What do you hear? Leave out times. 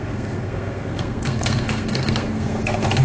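Typing on a computer keyboard.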